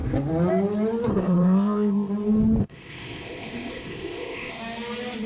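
Rally car engine accelerating hard, its revs climbing and dropping back at each gear change. About halfway through the sound cuts off abruptly and a fainter rally car engine is heard revving up through its gears.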